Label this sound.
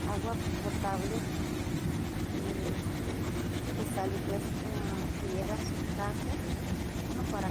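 running water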